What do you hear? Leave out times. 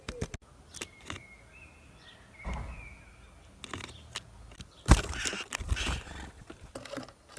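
Birds pecking at seed on a feeder, irregular sharp taps on wood and plastic.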